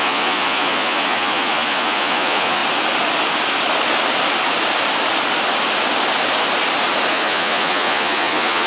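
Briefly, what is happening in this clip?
Steady rushing of a shallow mountain river running over rocks and stones.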